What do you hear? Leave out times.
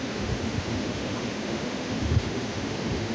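A steady, even rushing hiss that does not change.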